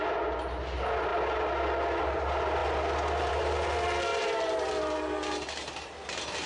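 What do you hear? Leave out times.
Amtrak Piedmont passenger train hauled by EMD F59PH diesel locomotives approaching and passing at speed.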